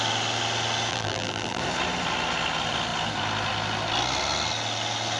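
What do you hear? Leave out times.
Belarus tractor's diesel engine idling steadily.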